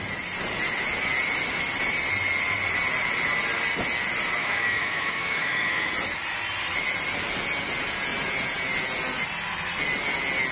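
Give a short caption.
Electric angle grinder running under load on metal: a steady high whine with a hissing rush.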